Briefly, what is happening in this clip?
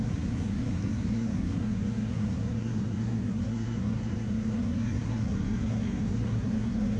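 ATV engine running under way, with a heavy low rumble.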